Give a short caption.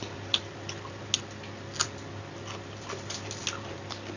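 Close-up eating sounds: irregular wet mouth clicks and smacks while chewing rice and fish curry, with fingers mixing rice on the plate. A faint steady hum runs underneath.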